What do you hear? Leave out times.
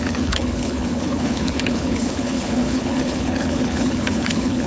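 Ride noise from a bicycle on an asphalt road, picked up by a bike-mounted action camera: a steady rumble of wind and tyres with a constant low hum, and small irregular clicks and rattles scattered through it.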